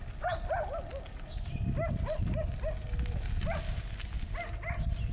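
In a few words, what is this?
wind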